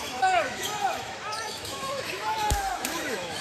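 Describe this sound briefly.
Basketball game on a hardwood gym floor: sneakers squeaking in short squeals, a basketball bouncing, and a few sharp knocks. Voices in the hall carry underneath.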